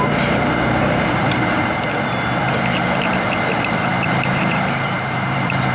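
An engine running steadily with a low, even hum, and a few faint small clicks over it.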